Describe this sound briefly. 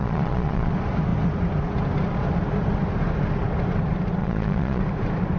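Inside the cab of a 2006 Ford F-250 with a 6.0 L Power Stroke turbo-diesel V8 and a straight-piped exhaust, cruising at highway speed: a steady low engine and exhaust drone mixed with road noise.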